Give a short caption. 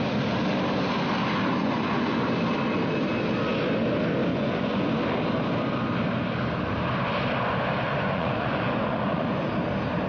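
Airbus A330 jet engines spooling up to takeoff thrust.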